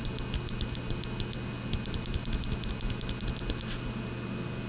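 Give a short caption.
A loose NovelKeys Cream linear switch, lubed with Krytox 205g0, pressed over and over by finger at the microphone.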